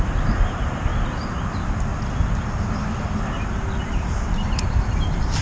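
Wind buffeting the microphone with an uneven low rumble, with faint bird chirps and a couple of sharp clicks near the end.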